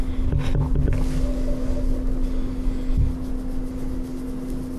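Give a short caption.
Close-up rustling and bumping as a tabby kitten rubs against the camera and a hand strokes its fur.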